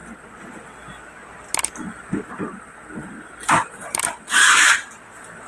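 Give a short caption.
Sharp clicks and knocks as the plastic washing-machine tub and its parts are handled.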